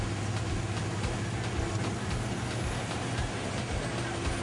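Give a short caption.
Bus engine running at road speed, heard from inside the cabin, with frequent rattles and knocks from the body over a steady drone.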